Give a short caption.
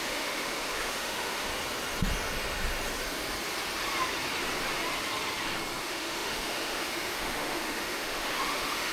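Roborock Flexi Pro cordless wet-dry vacuum mop running steadily as it is pushed across a hard floor.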